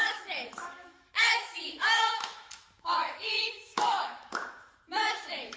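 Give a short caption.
A group of cheerleaders shouting a cheer in unison, punctuated by sharp hand claps.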